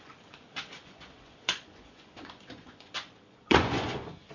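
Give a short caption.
A wooden garage door being opened and shut: a few sharp clicks and knocks.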